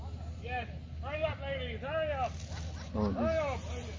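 A person's voice: a few short vocal sounds rising and falling in pitch, the last one an 'oh'. A steady low hum runs underneath.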